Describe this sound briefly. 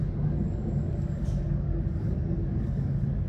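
Steady low rumble of an idling motor vehicle engine, with a constant low hum, and a few light rustles of clothing being handled.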